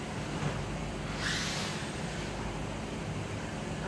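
Steady background noise of passing vehicles, a low rumble with a hiss over it. A short rustle of handled fabric comes about one and a half seconds in.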